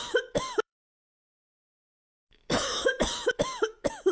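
A person coughing in two fits: three coughs at the start, then, after a pause of about two seconds, a longer run of about six coughs that trail off.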